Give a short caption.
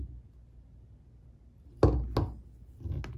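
Light clicks and taps of fingers, thread and bobbin handled at a fly-tying vise during a whip finish.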